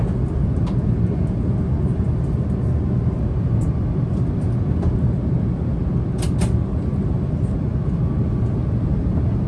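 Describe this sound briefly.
Steady low rumble of airliner cabin noise inside an Airbus A350 in descent: engine and airflow noise at an even level, with a couple of faint clicks.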